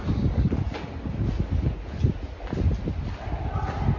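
Footsteps walking over the gritty floor of a railway tunnel, an uneven run of scuffing steps. A faint voice comes in near the end.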